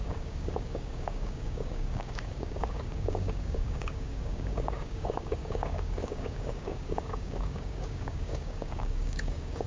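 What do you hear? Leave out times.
Close-miked eating sounds: a mouthful of fried rice being chewed, with irregular wet mouth clicks, and fingers squishing and mixing the rice on the plate.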